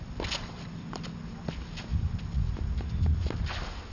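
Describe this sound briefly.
Tennis ball struck by rackets in a rally on a hard court.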